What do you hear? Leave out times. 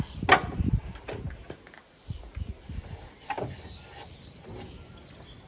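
Scattered clicks and knocks of a metal tailgate flap being handled and offered up to the back of a Land Rover Series 3.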